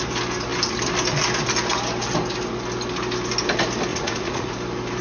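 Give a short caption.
Water trickling out of a loosened plastic P-trap slip nut into a stainless steel bowl, a steady trickle with many small ticks and drips.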